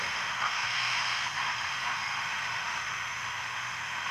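Hallicrafters S-38 shortwave receiver hissing with steady band static as its tuning knob is turned between stations, with a low steady hum underneath.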